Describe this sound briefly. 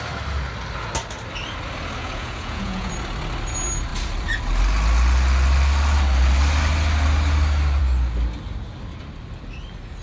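Leach Alpha rear-load garbage truck running.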